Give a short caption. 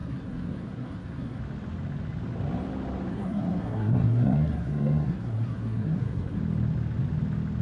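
Car engines passing one after another on the road.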